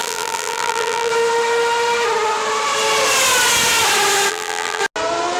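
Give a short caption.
2013 Formula 1 cars' 2.4-litre naturally aspirated V8 engines at high revs passing by, pitch climbing in steps through upshifts and falling away as cars brake, downshift and pass, with several cars overlapping at times.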